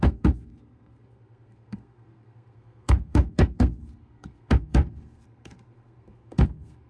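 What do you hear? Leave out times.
Chef's knife chopping peeled fresh ginger on a plastic cutting board.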